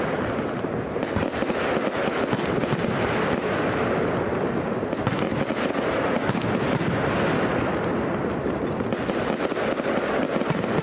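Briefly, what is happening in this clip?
Fireworks going off without a break: many shell bursts and crackles overlapping into one steady, loud wash of noise with no single bang standing out.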